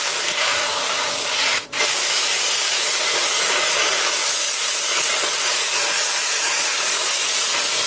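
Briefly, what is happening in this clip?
Handheld plasma cutter cutting through steel sheet.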